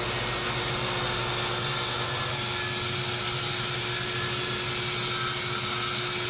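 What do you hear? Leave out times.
Festool TS75 track saw ripping through a heart pine board more than two inches thick, its motor and blade running steadily under load, with a vacuum cleaner drawing off the dust through a hose on the saw.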